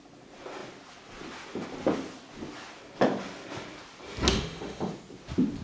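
A built-in cupboard door being opened by its handle: a run of knocks and clicks from the door and its catch, the sharpest about four and a half seconds in.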